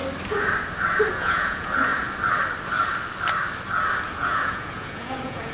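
A bird giving a fast run of rasping calls, about two a second, which stops about four and a half seconds in.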